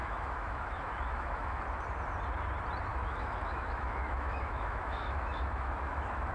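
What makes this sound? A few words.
birds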